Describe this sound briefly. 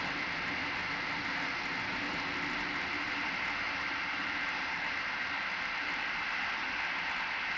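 Steady running noise of a moving train heard from inside its last carriage: an unbroken rumble of wheels on rail with a steady low hum.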